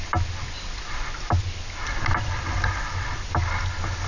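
Oars knocking in their oarlocks on a drift boat, a sharp knock roughly every second, over a low rumble of river water and wind.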